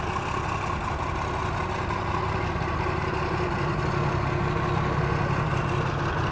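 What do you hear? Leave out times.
The engine of a 1999 Rotochopper MC156 horizontal grinder idling steadily.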